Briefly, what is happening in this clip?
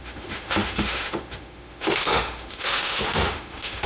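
Cleaver cutting a slab of chewy pecan praline candy.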